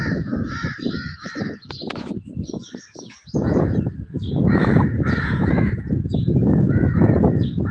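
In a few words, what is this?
crow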